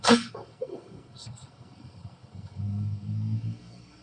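A man's sharp, noisy breath about a third of a second in, then a low moan lasting about a second near the end.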